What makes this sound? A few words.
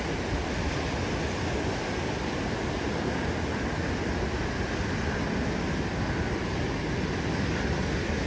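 ocean surf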